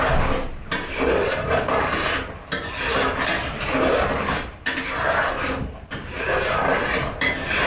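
Metal spoon scraping and stirring semolina in a steel kadai, in a run of repeated strokes with short pauses between them, as the suji cooks.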